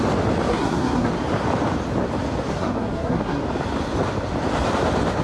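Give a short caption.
Double-stack intermodal freight train rolling past below, with a steady loud rumble of its steel wheels on the rails.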